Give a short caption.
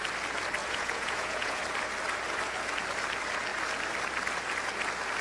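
A large audience applauding steadily in a long, unbroken ovation.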